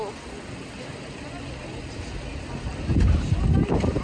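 Street noise on a paved city square: a low rumble rises sharply about three seconds in, typical of a motor vehicle passing close. A brief voice sounds at the very start.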